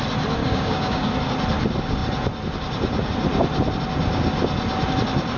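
Gleaner S98 combine harvesting corn with a 12-row Drago header, a steady mechanical drone with a thin constant whine over a dense, uneven low rumble.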